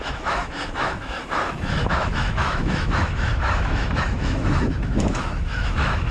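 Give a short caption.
A mountain biker's fast, rhythmic, hard panting while sprinting a race run, over a steady low rumble of wind on the microphone and tyres on a dirt track.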